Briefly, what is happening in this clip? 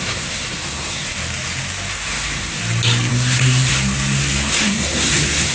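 Noodles sizzling in a wok over a gas flame while tongs and a spatula toss them, scraping and clacking against the wok.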